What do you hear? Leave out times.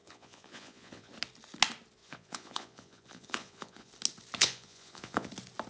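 Thin plastic PET bottle crinkling and crackling in the hands as one cut bottle section is pushed and twisted over the other, in irregular sharp clicks.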